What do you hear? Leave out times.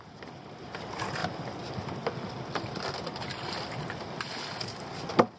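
Wind on the microphone and sea noise aboard a small open boat, with a few sharp knocks from gear being handled in the boat.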